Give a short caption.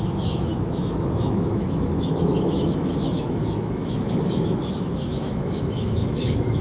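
Small birds chirping in quick repeated notes over a steady low rumble of distant city traffic.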